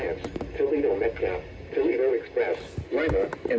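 NOAA weather radio receiver playing the live weather broadcast through its small speaker: a voice reading out the regional weather report, with temperatures and sky conditions for nearby stations.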